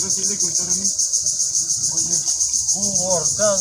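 Insects chirping in a high, even pulse about five times a second, with people talking indistinctly underneath, louder near the end.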